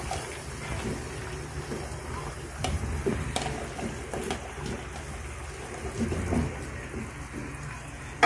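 Cauliflower florets sliding off a plastic chopping board and dropping into the liquid in a wok: soft plops and light knocks over a low steady hum, with one sharp knock near the end.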